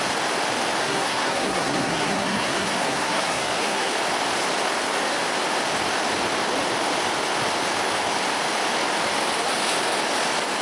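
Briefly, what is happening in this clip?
Floodwater rushing and churning through breaches in an earthen road causeway, a steady, unbroken rush.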